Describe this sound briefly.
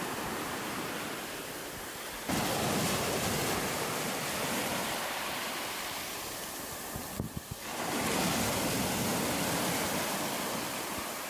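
Sea waves breaking and washing up a pebble beach.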